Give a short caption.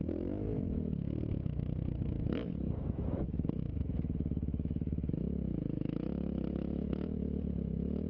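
KTM 450 SX-F four-stroke single-cylinder dirt bike engine revving up and backing off again and again through the gears, its pitch rising and falling.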